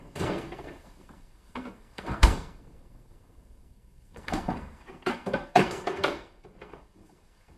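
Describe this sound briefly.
Someone rummaging through a refrigerator, shifting things around: irregular knocks, clatters and short rustles, with a few heavier thumps.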